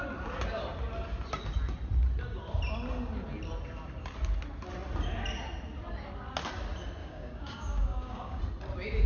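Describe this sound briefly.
Badminton rackets striking shuttlecocks in a reverberant sports hall: sharp, irregular clicks throughout as rallies go on.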